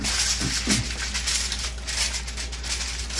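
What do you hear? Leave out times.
Aluminium foil crinkling and rustling in a dense run of crackles as it is pressed and crimped down around the rim of a baking dish.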